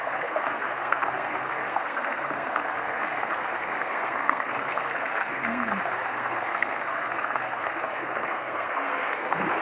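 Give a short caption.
Shallow stream running over stones and boulders: a steady, even rush of water.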